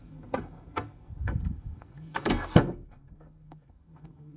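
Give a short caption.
A hotel room door being handled and shut: sharp clicks and knocks.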